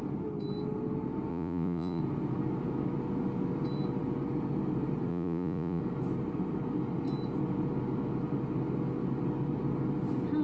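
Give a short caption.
Touchscreen air fryer's fan running steadily after the cooking cycle has ended.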